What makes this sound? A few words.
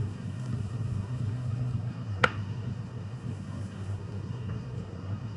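hum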